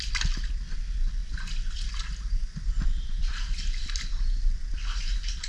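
Water sloshing and splashing around bare feet wading in a shallow rocky stream pool, in short bursts every second or so, over a steady low rumble.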